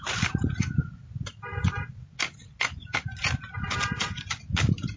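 Hoe blade chopping into earth and scraping dirt while digging a pit: a run of irregular strikes. Two brief pitched calls sound in the background, about one and a half and three and a half seconds in.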